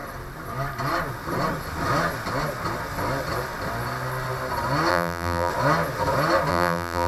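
Two-stroke jet ski engine heard from on board, its pitch swinging up and down about every half second as the throttle is worked, holding steady briefly about three and a half seconds in. Water splashes and rushes under the hull.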